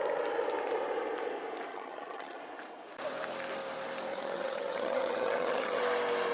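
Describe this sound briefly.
Turbine engine of a radio-controlled model jet flying past, a whine falling in pitch as it passes.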